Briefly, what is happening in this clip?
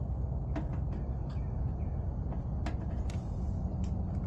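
A lighter being clicked over and over without catching: about half a dozen sharp, irregularly spaced clicks over a steady low background rumble.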